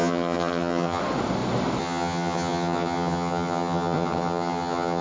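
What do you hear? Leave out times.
Hong Kong double-decker electric tram running past on its street rails.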